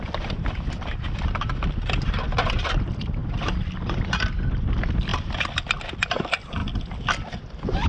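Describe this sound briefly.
Wind buffeting the microphone, with water lapping and splashing irregularly against the hull of a Sea Eagle 300x inflatable kayak.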